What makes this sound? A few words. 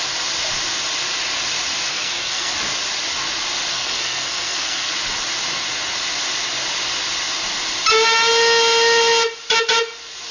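steam locomotive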